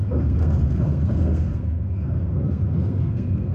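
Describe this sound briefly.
Tram running along its rails, heard from inside the car: a steady low rumble of wheels and motors.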